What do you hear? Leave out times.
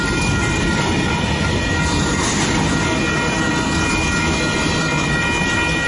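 A BNSF double-stack intermodal train's container well cars rolling through a grade crossing: a loud, steady rumble of steel wheels on the rails. A few thin, steady high-pitched tones sit over the rumble.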